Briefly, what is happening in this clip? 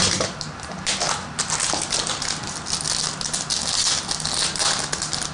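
Foil trading-card pack wrapper crinkling as it is torn open by hand, in irregular crackles.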